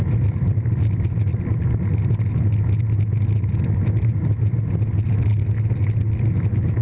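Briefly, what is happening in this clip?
Wind buffeting a camera microphone on a mountain bike in motion, a loud, steady low rumble.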